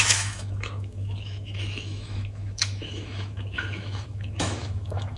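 A person biting into a crisp apple slice and chewing it: a crunch right at the bite, then faint chewing crunches and clicks.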